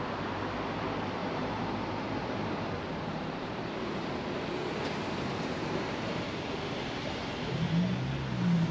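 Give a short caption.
Steady town-street noise of traffic.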